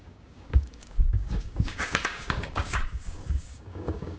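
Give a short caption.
Things being handled on a desk close to the microphone.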